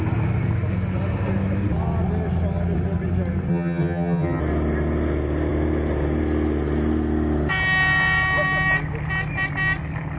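Race buggy engine running at low revs, with a voice in the background. Near the end a horn sounds one long blast of a little over a second, then several short toots.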